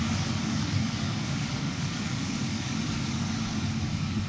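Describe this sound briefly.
Passenger coaches of a train hauled by a Class 86 electric locomotive rolling past on the rails: a steady rumble of wheels that slowly fades.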